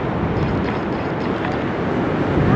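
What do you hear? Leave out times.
Wind buffeting the microphone over a steady wash of surf.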